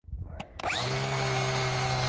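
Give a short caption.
Angle grinder cleaning up a fresh weld on a steel ball-hitch bracket. It runs at a steady whine, is let off and winds down with falling pitch, stops for a moment.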